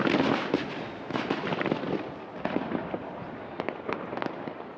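Aerial fireworks: dense crackling in two waves over the first two seconds, then two sharp bangs close together near the middle, then scattered pops and crackles thinning out toward the end.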